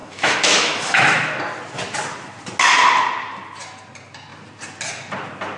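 Hard plastic knocks and clicks as a plastic waste trap is pushed onto a bath's outlet and a screwdriver works at the fitting, the bath shell ringing briefly after each knock. The loudest is a sharp knock about two and a half seconds in, followed by lighter taps and clicks near the end.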